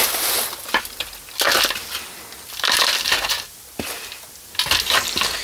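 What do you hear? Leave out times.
Potting soil and a spider plant's root ball being handled: a string of short, separate scrunching and rustling sounds.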